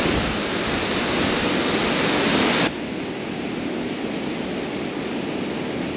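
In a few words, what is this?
wind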